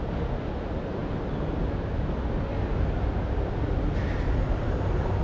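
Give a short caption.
Steady low rumble of outdoor city ambience, with wind on the microphone.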